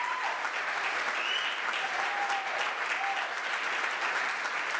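A crowd applauding steadily, greeting a speaker who has just been introduced.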